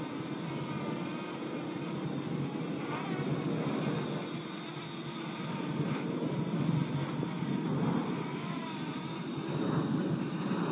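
Parrot Anafi quadcopter's propellers whining as it hovers and manoeuvres close by, the pitch wavering up and down. Wind rumbles on the microphone underneath.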